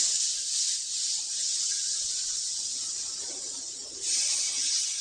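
Seasoned chicken going onto a hot, greased flat griddle and sizzling loudly, with a fresh surge of sizzling about four seconds in.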